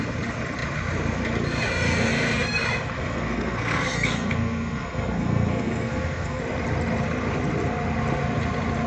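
Distant forklift running with a steady low engine rumble. A brief hiss comes about one and a half seconds in, and a short rising squeal about three and a half seconds in.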